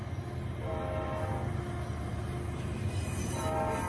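BNSF double-stack intermodal freight train rolling past with a steady low rumble of wheels on rail. A locomotive horn chord sounds briefly about a second in and again from about three seconds in.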